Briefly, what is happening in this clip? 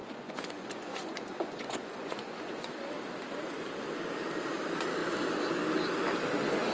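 Road traffic at a busy city intersection.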